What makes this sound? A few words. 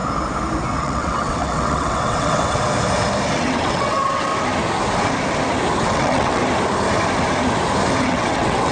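train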